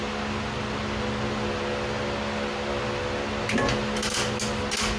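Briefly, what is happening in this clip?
A few clicks and knocks.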